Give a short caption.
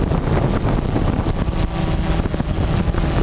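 DJI Phantom 2 quadcopter's four electric motors and propellers running steadily in flight, heard from the camera mounted on the drone, with wind buffeting the microphone. Loud and constant.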